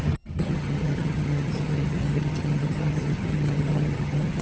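Steady cabin noise of a Boeing 787 taxiing, heard from inside: a low engine hum and rumble with a faint steady whine. The sound cuts out for a split second about half a second in.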